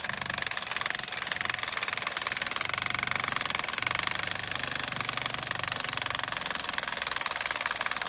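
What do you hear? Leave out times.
Milwaukee cordless 1-inch impact wrench hammering in one long unbroken run as it drives a helical pile, lengthened with extensions, down through the soil.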